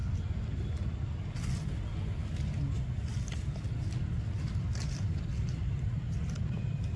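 Steady low rumble with scattered short crackles and rustles of dry leaves underneath.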